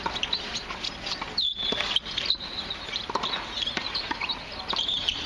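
Birds chirping again and again in short high notes, two of them drawn out, with a few sharp knocks of a tennis ball off racket strings.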